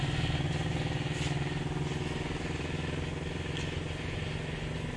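A small engine running steadily in the background, a low pulsing hum that slowly grows fainter.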